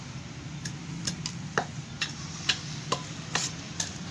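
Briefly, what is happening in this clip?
A new 10 kg pneumatic forging hammer running without striking. A steady low hum comes from the machine.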